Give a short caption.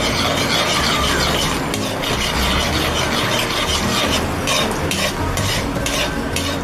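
A metal spoon stirring and scraping sweet and sour sauce around an aluminium wok.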